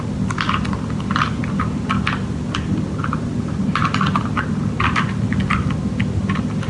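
Rubik's cube being twisted by hand: quiet, irregular plastic clicks as its layers turn, about three a second.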